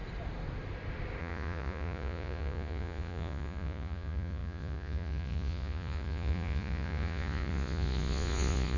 Taipei, Taiwan - air conditioning noise
Xinyi District, Sōngzhì Rd, 75號B1樓松壽公園地下停車場, 2 November 2012, ~20:00